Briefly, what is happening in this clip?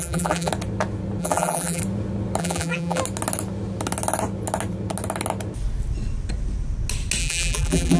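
Steel hammer tapping a narrow chisel into a hardwood plane body, chopping out waste for the wedge seat: about a dozen bursts of quick light blows.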